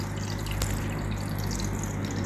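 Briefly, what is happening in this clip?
Hang-on-back aquarium filter running, its outflow spilling into the tank in a steady trickle with small drips and splashes, over a low steady hum.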